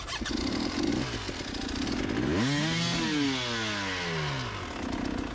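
Motorcycle engines running with a steady low rumble. About halfway through, one engine note rises sharply and then falls away over about two seconds.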